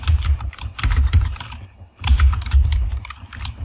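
Typing on a computer keyboard: two quick runs of keystrokes with a short pause about halfway.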